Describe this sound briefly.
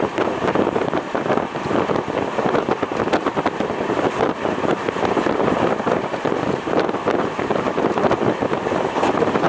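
Indian Railways passenger train running at speed, heard from inside the coach: a steady rumble with the fine clatter of wheels on the rails.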